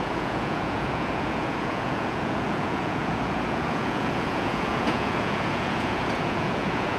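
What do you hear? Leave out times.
Steady street traffic noise as a vintage Tatra T2 tram pair rolls slowly in along the rails.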